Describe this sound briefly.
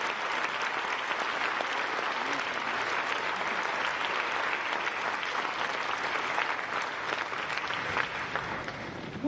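An audience applauding steadily and at an even level for about half a minute, welcoming a speaker who has just been introduced.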